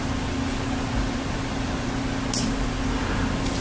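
One sharp metallic click about two and a half seconds in, over a faint steady hiss: the lid of a Corona Old Boy butane pipe lighter closing to put out its flame.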